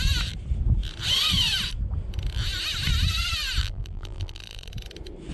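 Fly reel's click-and-pawl ratchet buzzing in four bursts, its pitch rising and falling with the speed of the spool, then slowing to separate clicks near the end, as a hooked fish is played. Wind rumbles on the microphone underneath.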